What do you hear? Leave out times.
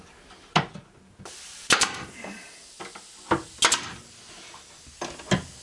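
Brad nailer firing nails into a plywood trim piece on a cabinet face.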